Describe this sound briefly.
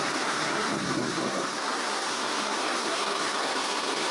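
Steady rushing of a fast mountain river.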